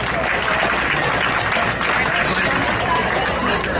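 Audience applauding, with voices mixed in.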